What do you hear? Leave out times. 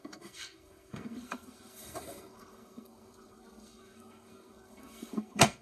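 Water churning and splashing inside a plastic keep-alive bait tank as its recirculating inflow stirs the surface.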